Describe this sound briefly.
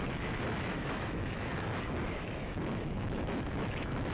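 Wind buffeting a helmet camera's microphone during a fast downhill mountain-bike descent: loud and unbroken.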